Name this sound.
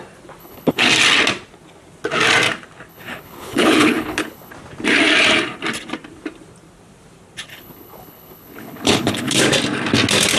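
toy cars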